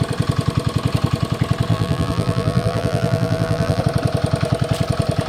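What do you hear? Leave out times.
A small engine running steadily at a constant speed, with a fast, even knocking beat.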